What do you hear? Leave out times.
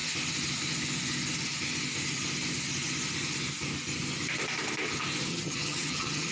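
A pressure washer running steadily, its motor droning under the hiss of the water jet spraying onto the pigs and the concrete pen.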